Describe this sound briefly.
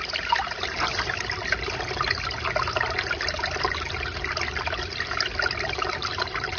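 Small, shallow woodland creek trickling and babbling over stones, a steady, even flow of water.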